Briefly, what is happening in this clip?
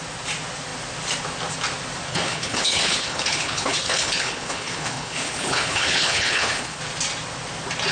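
Metal hand tools and steel transmission parts clinking and clattering against the aluminum case of a TH400 automatic transmission during teardown, in several separate bursts.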